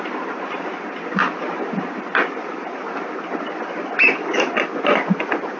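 Several sharp clicks and light taps over faint room hiss: two single clicks about a second apart, then a quick run of six or so clicks near the end.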